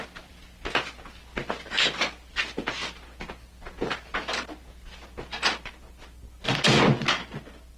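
Shuffling footsteps as several people leave a room, then a heavy wooden door slams shut about six and a half seconds in.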